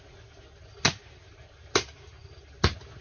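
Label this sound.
knocking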